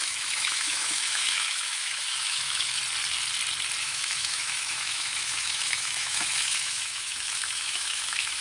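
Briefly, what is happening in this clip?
Rohu fish steaks sizzling as they shallow-fry in hot oil in a pan, a steady crackling hiss.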